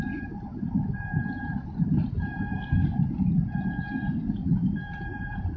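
A steady pitched tone with overtones pulsing on and off about every second and a quarter, over a constant low rumble.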